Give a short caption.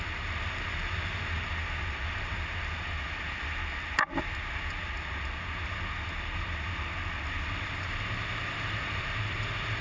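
Steady rush of wind over a camera microphone in flight under a tandem paraglider, with a low buffeting rumble.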